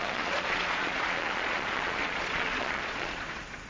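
Live audience applauding, the applause dying away near the end.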